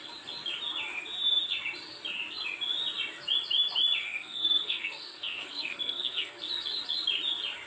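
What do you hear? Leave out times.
A small songbird singing without a break: rapid high chirps and warbling phrases.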